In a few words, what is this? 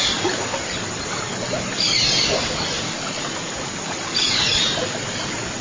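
songbird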